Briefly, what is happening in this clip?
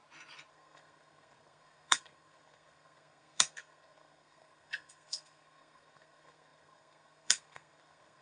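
Side cutters snipping the excess leads of freshly soldered components on a circuit board: about a dozen sharp, short clicks at uneven intervals.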